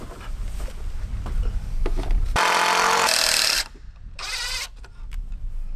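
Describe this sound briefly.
Cordless drill driving a screw into a wooden framing board.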